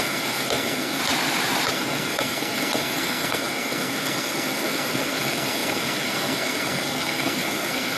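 Seven sharp knocks about half a second apart, stopping about three and a half seconds in, as a length of fish-poison vine is struck against a streamside rock to loosen its bark. A stream runs steadily underneath.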